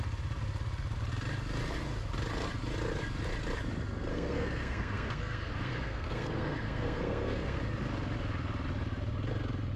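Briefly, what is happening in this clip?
Kawasaki KLX230's air-cooled single-cylinder four-stroke engine running as the dirt bike rides rough singletrack, with a few clattering knocks late on.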